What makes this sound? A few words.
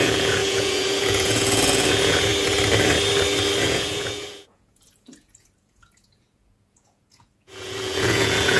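hand mixer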